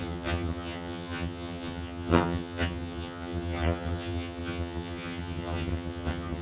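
Trading cards being sorted through by hand: faint light clicks and rustles, with two sharper clicks about two and a half and three seconds in.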